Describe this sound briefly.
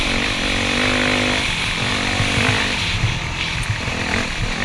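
Dirt bike engine being ridden, its pitch rising and falling repeatedly as the throttle is opened and closed, with heavy wind buffeting on the microphone.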